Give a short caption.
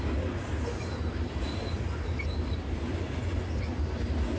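Covered hopper cars of a freight train rolling over a railway girder bridge: a steady low rumble of wheels on rail and bridge deck, with faint high wheel squeals now and then.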